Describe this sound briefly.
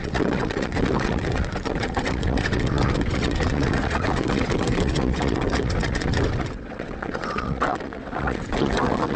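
Electric mountain bike riding over a rough, stony trail.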